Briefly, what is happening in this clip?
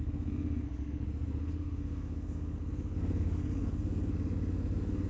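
Motorcycle engine running steadily while riding a rough dirt road.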